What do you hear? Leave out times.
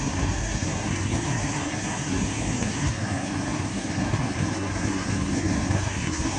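Bus engine running and road noise heard from inside the driver's cabin of a moving bus at a steady cruising speed, a continuous low hum with tyre and wind hiss.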